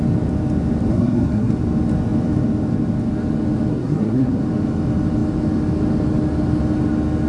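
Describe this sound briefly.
Boeing 737-700 jet engines (CFM56-7B turbofans) running steadily: a loud, even noise with a constant hum through it, not rising or falling.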